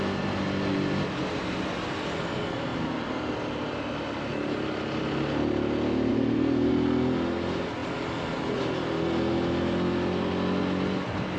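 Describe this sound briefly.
Zontes G1's single-cylinder four-stroke engine under way, its pitch rising and falling several times as the throttle opens and closes.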